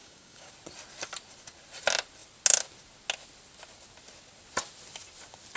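Tumble dryer heating-element wires being handled and pushed under a plastic cable clip: light rustling with a few short, sharp scrapes and clicks, the loudest a little before halfway, then single small clicks.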